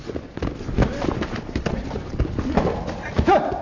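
Sparring on a padded gym mat: scattered thuds and scuffs of feet and gloves. A short shout comes about three and a half seconds in.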